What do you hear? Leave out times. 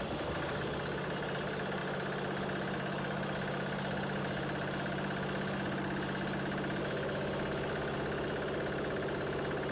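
A cordless drill spins a small single-cylinder air-cooled diesel engine over by its flywheel, the drill's whine rising.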